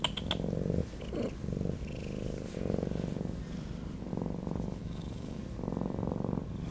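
Siamese cat purring close up, in steady swells that rise and fall about once a second with its breathing.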